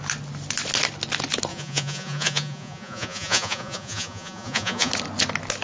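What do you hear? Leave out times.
Cardboard box and Echo Dot packaging being handled by hand: scattered clicks, taps and short rustles.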